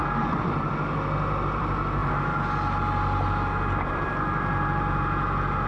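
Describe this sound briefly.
Kubota M6060 tractor's diesel engine running steadily, heard from the operator's seat.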